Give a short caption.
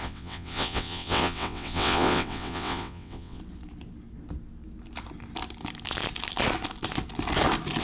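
Shiny plastic trading card pack wrappers being torn open and crinkled by hand, in repeated irregular bursts as pack after pack is opened.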